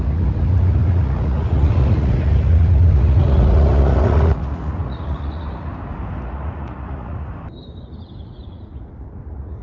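A road vehicle passing close by, a low rumble with rising noise that builds for about five seconds and cuts off suddenly. Afterwards quieter traffic hum, with short bird chirps in the second half.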